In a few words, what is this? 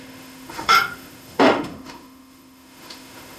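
hammer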